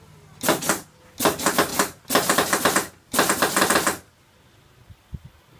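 Lever door handle rattling as a pneumatic cylinder bumps it rapidly up and down, in four bursts of fast clicking: a prop handle that jiggles by itself.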